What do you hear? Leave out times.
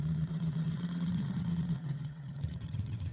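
Moki 250 five-cylinder radial engine of a large RC Yak-11 running on the ground.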